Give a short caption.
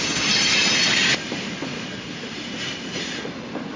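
Freight train flatcars rolling past at close range, steel wheels rumbling on the rails with high-pitched wheel squeal.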